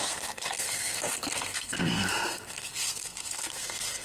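Paper and fabric crinkling and rustling as hands handle and tuck scraps into a junk journal page, with many small crisp clicks.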